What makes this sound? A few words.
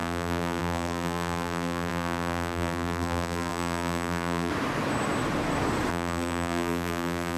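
motorcycle engine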